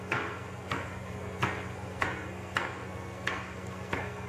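Kitchen knife chopping carrots into thin strips on a plastic cutting board: sharp, even knocks of the blade on the board, about eight of them, roughly one every two-thirds of a second. A steady low hum runs underneath.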